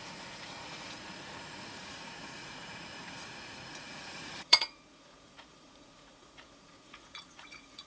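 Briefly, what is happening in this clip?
Pour-over coffee being made: a metal spoon clicks against a paper filter in a ceramic dripper as ground coffee is scooped in.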